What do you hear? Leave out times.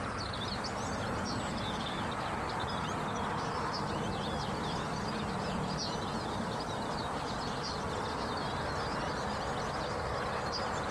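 CRRC Bison electric locomotive approaching.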